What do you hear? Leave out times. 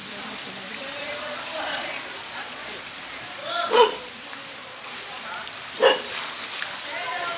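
A dog barking a few times.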